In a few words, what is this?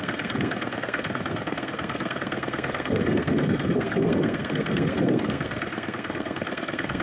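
tractor engine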